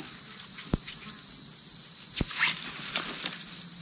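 Steady, high-pitched, continuous drone of forest insects, cutting off abruptly near the end. A few sharp snaps, like twigs or dry leaves underfoot, come through it.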